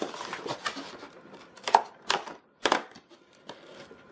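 Cardboard advent calendar door being forced open by hand: rustling and scraping of card, with three sharp cracks about two to three seconds in.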